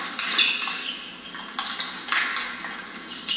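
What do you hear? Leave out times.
Table tennis rally: irregular sharp clicks of the ball on bats and table, mixed with short high squeaks of the players' shoes on the sports-hall floor.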